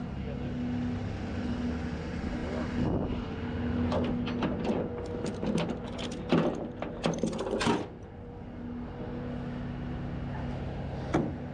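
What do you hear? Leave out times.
Peterbilt rollback tow truck's diesel engine running steadily, with metal clinks and rattles of chains and hooks being handled at intervals.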